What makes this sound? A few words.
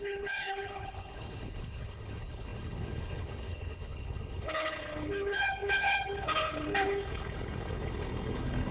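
diesel locomotive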